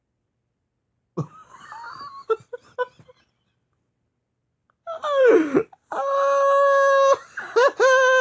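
A person's voice making drawn-out non-speech sounds: a few short sounds about one and a half seconds in, then after a pause a falling cry and a long steady high note held for about a second, with another short cry near the end.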